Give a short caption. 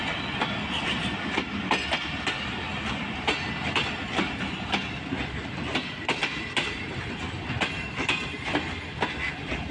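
A Pakistan Railways passenger train passing close by.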